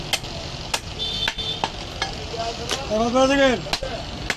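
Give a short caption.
Butcher's knife chopping goat meat on a wooden log block.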